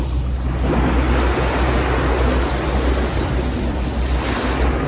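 Small waves lapping and washing onto a sandy beach on a calm sea, swelling and easing. A few short, high bird calls come about three and a half seconds in.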